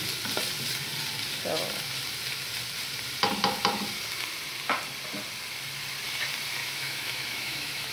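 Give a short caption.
Ground pork with chopped onion and garlic sizzling in a nonstick pan, a plastic spatula stirring and scraping through it with occasional clicks against the pan.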